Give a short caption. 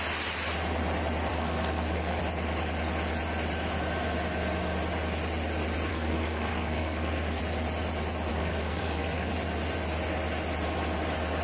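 Passenger train hauled by a WDP4D diesel locomotive arriving at a station platform: a loud, steady low engine hum under a thin high whine.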